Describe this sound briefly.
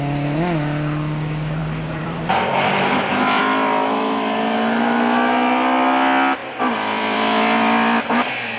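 Alfa Romeo 33 race cars' flat-four boxer engines at high revs, pitch climbing and dropping again and again as the cars shift up through the gears. Several passes are cut together, each switching suddenly to a different car.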